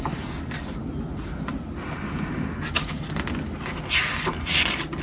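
Pages of a small glossy photo book being handled and turned by hand: a few faint paper clicks and taps, then a brief rustle of a page turning about four seconds in.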